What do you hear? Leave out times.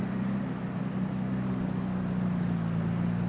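McLaren twin-turbo V8 accelerating past.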